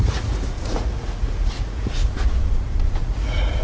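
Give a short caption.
Soft footsteps and shuffling movement, with a few light knocks.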